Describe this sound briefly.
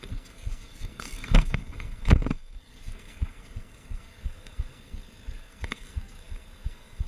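Wind buffeting the microphone of a rider-worn action camera as a BMX bike rolls over concrete: a stream of irregular low thumps.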